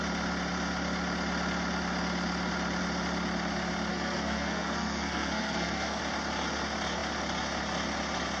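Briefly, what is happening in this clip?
1998 Case 580 Super L backhoe's diesel engine running steadily at idle.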